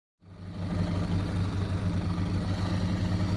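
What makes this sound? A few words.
vehicle engine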